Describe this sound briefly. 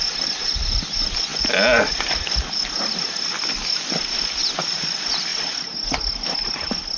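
A steady, high-pitched insect trill, pulsing rapidly, runs throughout.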